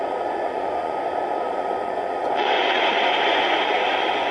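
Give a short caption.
Sound decoder in an LGB model of the RhB Ge 6/6 I Crocodile electric locomotive, playing a steady hiss-like rushing noise through its small loudspeaker.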